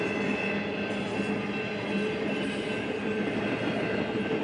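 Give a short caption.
Union Pacific intermodal freight train's well cars rolling past at speed: a steady rumble of steel wheels on the rails with a thin steady ringing tone over it.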